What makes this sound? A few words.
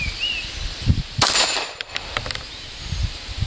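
pistol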